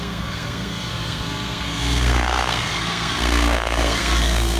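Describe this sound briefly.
Radio-controlled helicopter flying overhead: a steady rotor and motor drone with whining tones that glide up and down as it manoeuvres.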